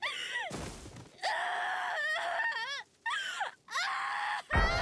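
A young girl's voice crying and wailing in high, wavering sobs broken by gasping breaths. Near the end a loud rushing noise sets in.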